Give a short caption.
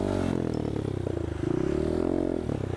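Honda Grom's 125 cc single-cylinder four-stroke engine revving up and down in short bursts at low speed.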